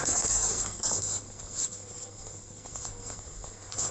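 Paper pattern sheet being slid into a plastic laminating pouch: soft rustling and sliding of paper against plastic in the first second or so, then near silence.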